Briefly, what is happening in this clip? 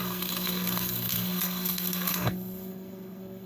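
Stick welding with an old 6013 rod on a Lincoln AC-225 transformer welder: a few sharp crackles as the rod is scratched to strike the arc.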